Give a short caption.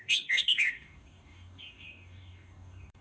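Red-whiskered bulbul singing.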